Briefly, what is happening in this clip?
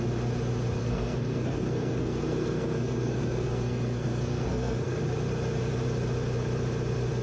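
KTM X-Bow GT4's turbocharged four-cylinder engine heard from inside the cockpit, holding one steady note at pit-lane speed, on the speed limiter.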